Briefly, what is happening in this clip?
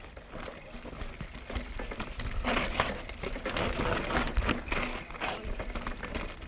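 Mountain bike clattering down a rocky trail, with tyres crunching over loose stones and many quick knocks and rattles.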